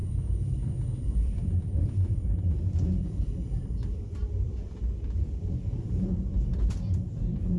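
A Stockholm metro train running, heard from inside the carriage: a steady low rumble of wheels on rails, with a couple of sharp clicks about three and six and a half seconds in.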